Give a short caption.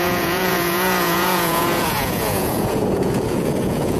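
Gasoline chainsaw cutting through a felled pine log. The engine runs at high revs, its pitch sagging and recovering several times as the chain bites into the wood.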